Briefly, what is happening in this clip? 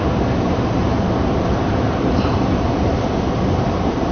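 Steady low rumble of a car engine idling, with no other distinct events.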